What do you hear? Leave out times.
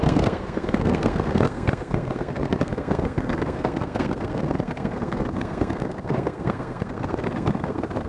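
Snowmobile running along a snow trail at speed, its engine drone mixed with wind buffeting the camera's microphone.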